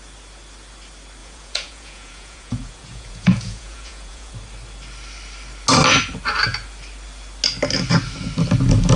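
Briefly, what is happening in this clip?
Kitchen handling on a table.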